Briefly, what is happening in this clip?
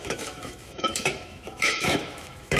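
Aluminium drink cans being pulled from a plastic ring carrier and set down on a counter: a run of irregular clinks and knocks.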